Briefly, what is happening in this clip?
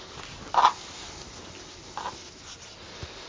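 Cotton patchwork fabric being handled and slid across a cutting mat while the pieces are lined up and pinned: a few short, soft scuffs and rustles.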